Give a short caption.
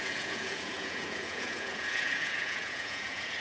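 Amtrak passenger train behind a GE Genesis P42DC diesel locomotive pulling away, its stainless-steel cars clattering over the rail joints.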